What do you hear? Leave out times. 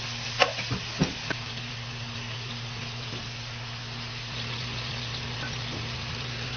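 Marinated pork ribs sizzling as they fry in a little oil in a hot nonstick pan, with a few sharp clicks of metal tongs as pieces are laid in and moved.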